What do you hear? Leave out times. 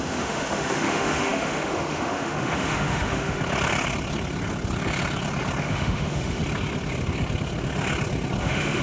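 Diesel-electric locomotive CC203 0203, a GE V12 diesel, running under load with the steady rumble of the moving train.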